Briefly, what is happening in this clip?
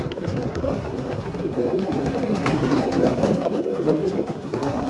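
A loft full of domestic pigeons cooing, many calls overlapping without a break. A few sharp clicks cut through.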